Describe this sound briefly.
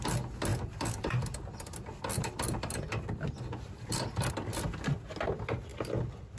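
Hand socket ratchet clicking as it backs off the mounting nuts of a clutch master cylinder.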